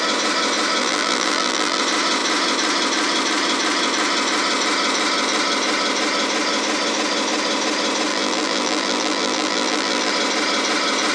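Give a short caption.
Simulated tank engine idling, played from the onboard sound unit of a Tamiya 1:16 Tiger I RC tank through its small speaker: a steady, even rumble with a fast regular pulse and hardly any deep bass.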